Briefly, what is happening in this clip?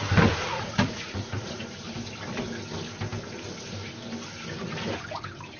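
Kitchen tap running into a stainless-steel sink and splashing onto a plastic basin as something is rinsed under it.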